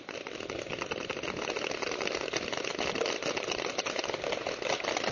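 Many paintball markers firing rapidly at once, a dense, continuous crackle of shots.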